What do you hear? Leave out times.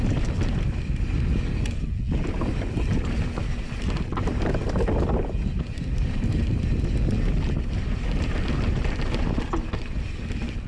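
Wind rushing over the camera microphone and a mountain bike's knobby tyres rumbling over dirt and loose rock on a fast downhill descent.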